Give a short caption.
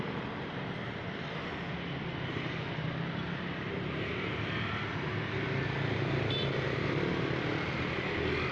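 Road traffic: motorbikes and other vehicles passing one after another, their engines swelling and fading as they go by.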